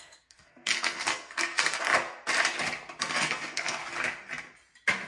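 Chrome parts of a Delta shower trim kit rattling and clinking as they are handled, in several spells of clatter with short pauses between them.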